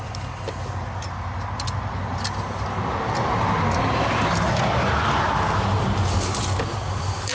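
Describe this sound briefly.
A road vehicle passing.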